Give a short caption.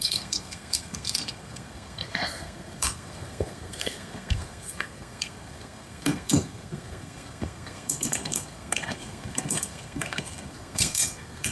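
Ceiling fan parts and small hardware being handled: irregular clicks, clinks and light knocks.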